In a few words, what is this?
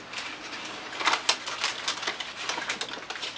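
clicking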